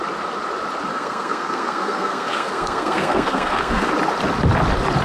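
Shallow creek riffle rushing around a kayak, with paddle splashes and knocks growing louder in the second half and one sharper knock about three-quarters of the way in. Underneath runs the steady high drone of a Brood X periodical cicada chorus.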